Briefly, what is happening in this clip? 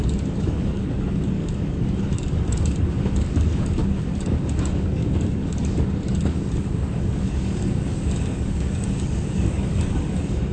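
New York City subway 2 train heard from inside the car, running on elevated track.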